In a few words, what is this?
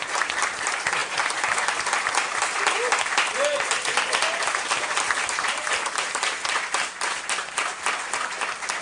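applause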